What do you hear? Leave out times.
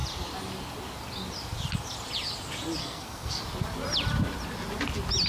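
Small birds chirping in short, quick calls, with scattered low thumps of footsteps on debris and a few sharp clicks.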